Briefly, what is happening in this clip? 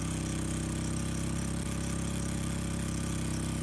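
Champion 3400-watt inverter generator running steadily.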